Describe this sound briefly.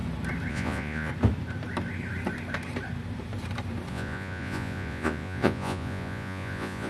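A few small plastic clicks as wire-harness connectors are pulled from a Brother inkjet printer's main circuit board. A steady low hum runs underneath, and a faint wavering high tone comes and goes.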